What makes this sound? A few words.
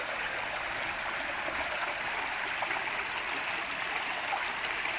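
running water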